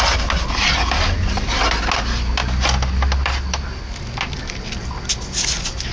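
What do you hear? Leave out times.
Handling noise from hands working cables at the plastic back of a pen display.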